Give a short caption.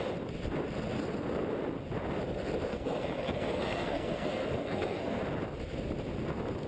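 Wind rushing over a chest-mounted GoPro's microphone while skis run and scrape over packed snow.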